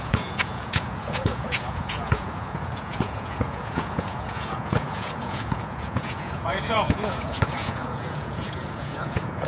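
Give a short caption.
Basketball bouncing on an outdoor hard court, sharp bounces scattered irregularly throughout, with footsteps and players' voices calling out now and then.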